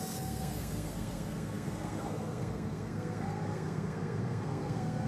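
Steady low hum of a running engine, with a faint wavering whine above it, growing slightly louder toward the end.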